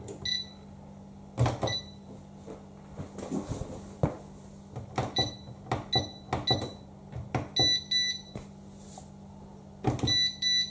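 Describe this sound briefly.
Beko WDC7523002W washer-dryer control panel beeping as its buttons are pressed.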